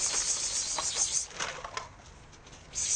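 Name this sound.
insect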